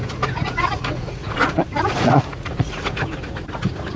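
Birds calling in short chirps, with two louder calls a little before and just after two seconds in, the second the loudest.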